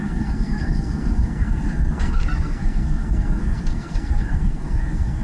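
Geese honking faintly now and then, over a steady low rumble.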